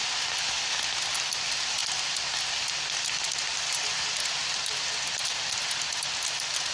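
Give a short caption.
Steady rain falling, a constant hiss with many sharp ticks of individual drops striking a hard surface.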